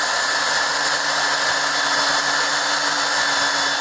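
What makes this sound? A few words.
magnetic drill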